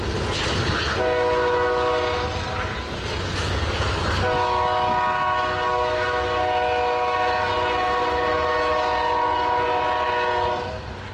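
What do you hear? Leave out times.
Freight locomotive's multi-tone air horn sounding four blasts, long, long, short, long, the standard grade-crossing warning, the last blast held longest. Under and between the blasts runs the noise of the train's wheels on the rails as the cars pass.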